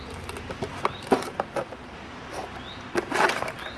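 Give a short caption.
Freestyle skateboard on concrete during flatland footwork tricks: wheels rolling and the deck clacking sharply as it is flipped and lands.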